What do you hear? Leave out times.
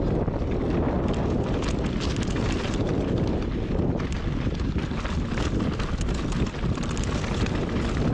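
Steady wind buffeting the microphone of a rider descending a dirt mountain-bike trail, under a constant rumble and small rattles from the ride.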